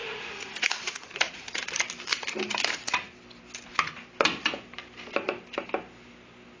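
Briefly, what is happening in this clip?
Table saw winding down after being switched off.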